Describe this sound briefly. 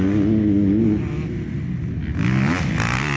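Dirt bike engine revving up and down as the bike accelerates and shifts, its pitch rising and falling with each burst of throttle.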